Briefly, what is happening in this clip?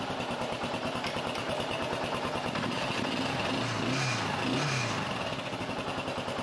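2002 Kawasaki KLR650's single-cylinder four-stroke engine idling.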